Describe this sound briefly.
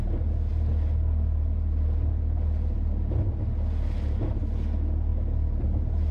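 Small outboard motor running an inflatable boat underway, with water rushing past the hull and wind buffeting the microphone.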